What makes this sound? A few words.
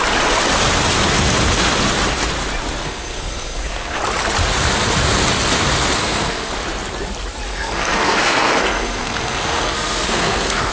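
wind and water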